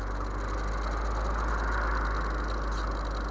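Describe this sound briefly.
Steady engine and road noise of a moving car, heard inside the cabin: a constant low hum under an even rushing haze.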